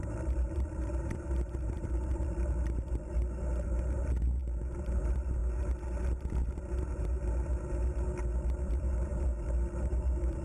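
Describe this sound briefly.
Wind buffeting the microphone of a camera mounted on a moving road bicycle, a loud steady rumble, with tyre noise and a steady hum from the bike rolling on pavement.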